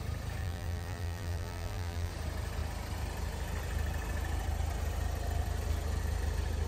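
2008 Pontiac Solstice GXP's turbocharged 2.0-litre four-cylinder engine idling steadily, a low even rumble.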